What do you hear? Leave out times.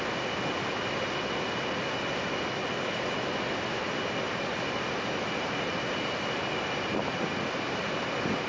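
Heavy-lift machinery running steadily: an even machine noise with a constant high whine.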